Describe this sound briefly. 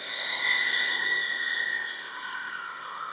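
Small electric motor and propeller of an E-flite UMX Yak 54 ultra-micro RC plane whining in flight.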